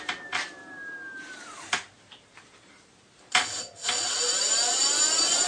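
E-bike rear hub motor spinning the wheel freely with no load: a high whine that slows and dies out about one and a half seconds in, with a few sharp clicks near the start. After a short pause there is a click and the motor spins up again, its whine rising in pitch and settling steady.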